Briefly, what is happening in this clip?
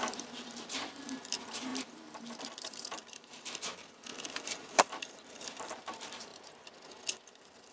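Light, irregular clicks, taps and rattles of small metal parts being handled and rubbed while cleaning out a Johnson 15 HP outboard's choke solenoid and its linkage.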